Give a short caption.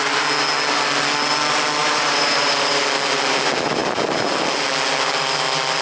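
A MikroKopter hexacopter's six electric motors and propellers whir steadily, heard close from the camera mounted on the craft: a stack of steady tones.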